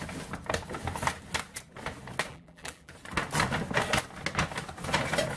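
Stiff brown paper shopping bag being handled and pulled at, the paper crinkling and rustling in quick irregular crackles, briefly quieter about halfway through.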